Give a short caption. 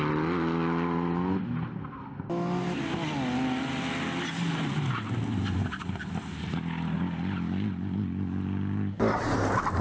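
Renault Mégane RS's turbocharged four-cylinder engine revving hard, its pitch climbing and dropping again and again through gear changes and corners, with tyres squealing at times. The sound jumps abruptly several times as the view cuts between trackside positions.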